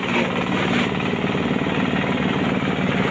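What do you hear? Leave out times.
A 22 hp single-cylinder diesel engine runs steadily with a fast, even pulse as it drives a forage chopper.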